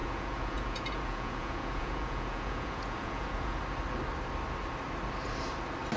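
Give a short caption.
Light clicks and clinks of a spoon and containers as dye is stirred and mixed in a plastic measuring cup and glass jar.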